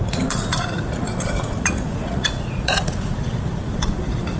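Cutlery clinking against plates and bowls during a meal: a handful of short, scattered clinks and light knocks over a low steady hum.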